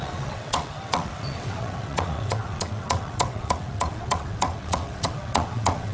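Cleaver chopping crisp-skinned roast pork on a thick round wooden chopping block: sharp chops, two at first, then a steady run of about three a second.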